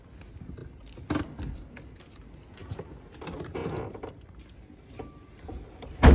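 Scattered clicks and knocks at a gate, then one heavy thump near the end.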